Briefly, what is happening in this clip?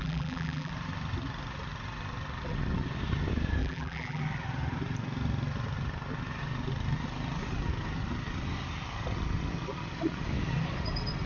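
Steady low engine hum with a low rumble on the microphone, a continuous outdoor background with no single event standing out.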